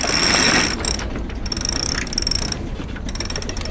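Mainsail being hoisted on a sailing catamaran: the halyard gear gives a fast, high ratcheting buzz in three spurts with short pauses between pulls, typical of a winch's pawls clicking as the line runs.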